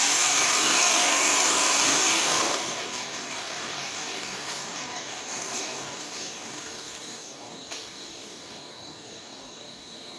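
PVC pipe extrusion line running. A loud, harsh noise lasts for about the first two and a half seconds, then gives way to the steadier running of the machinery with a constant high whine, and a single click about eight seconds in.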